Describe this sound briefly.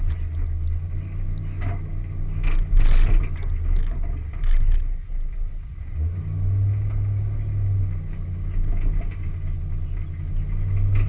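Off-road vehicle's engine running steadily at low revs while it drives through mud.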